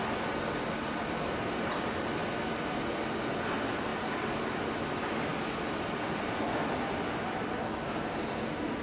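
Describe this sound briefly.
Sheet-metal decoiler running as a steel coil unwinds into the processing machine: a steady mechanical drone with metallic clicks and knocks.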